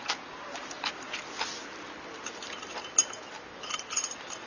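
Close-up eating sounds: chewing and mouth clicks from someone eating fried chicken (karaage) from a boxed lunch, with scattered light clicks and taps.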